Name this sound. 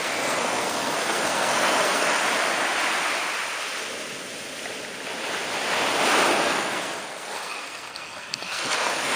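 ocean waves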